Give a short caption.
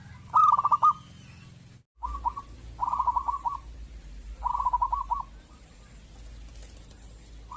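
Zebra dove (perkutut) cooing.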